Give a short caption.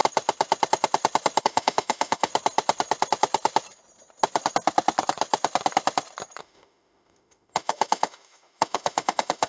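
Belt-fed machine gun mounted on a Humvee turret firing.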